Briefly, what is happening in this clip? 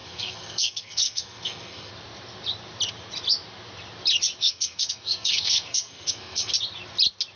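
A flock of budgerigars chattering and chirping: fast, overlapping high chirps in dense bursts with brief lulls.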